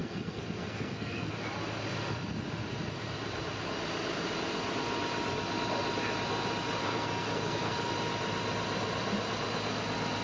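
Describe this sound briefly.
Parked Mercedes-Benz fire engines' diesel engines running steadily, a constant hum.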